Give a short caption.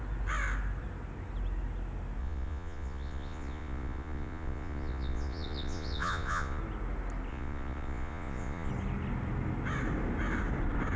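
A bird calling in runs of short repeated notes.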